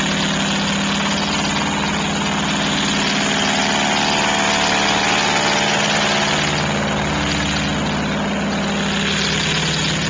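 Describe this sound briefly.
De Havilland Beaver's Pratt & Whitney R-985 nine-cylinder radial engine and propeller running on the ground.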